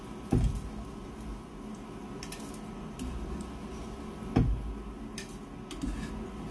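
Frying pan and metal tongs being handled on a portable induction cooktop: two dull knocks of the pan, about half a second in and about four and a half seconds in, with light clicks of the tongs against the pan between them. A faint steady hum runs underneath.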